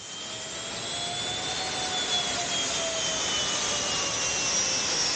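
Airport apron ambience fading in: a steady rush of distant jet engines with faint high whines that slide slowly down in pitch.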